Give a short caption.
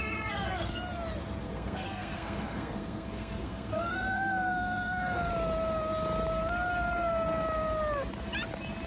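Stray tabby kittens meowing for food again and again: about a dozen short rising-and-falling meows.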